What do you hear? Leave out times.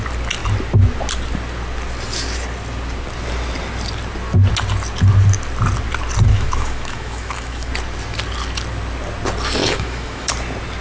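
Chewing and biting of tteokbokki rice cakes and fried snacks close to the microphone, in irregular bursts with short pauses and occasional sharp clicks.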